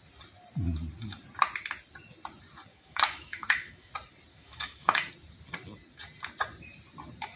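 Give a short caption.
Fingers picking and tearing at the foil seal on the neck of an engine oil bottle.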